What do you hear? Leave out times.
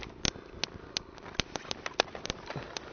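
Wood campfire crackling.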